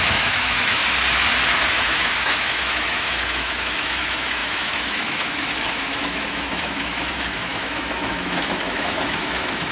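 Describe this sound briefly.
Model trains running on the layout's track: a steady, hiss-like running noise of their motors and wheels.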